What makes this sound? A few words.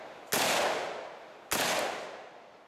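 rifle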